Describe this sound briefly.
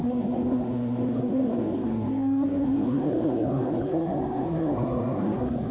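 Sport motorcycle engine running hard around a track, with wind noise.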